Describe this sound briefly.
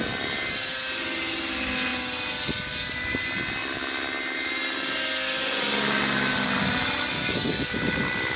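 Align T-Rex 600N DFC nitro RC helicopter in aerobatic flight: its glow engine and rotor blades run without a break, the pitch sliding up and down again and again as it swoops and turns.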